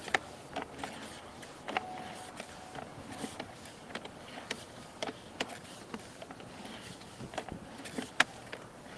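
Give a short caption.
Sewer inspection camera's push cable being pulled back out of the line.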